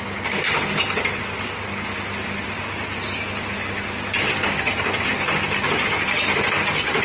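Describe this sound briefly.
A bamboo satay-skewer machine's motor hums steadily.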